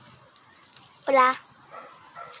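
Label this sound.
vocal cry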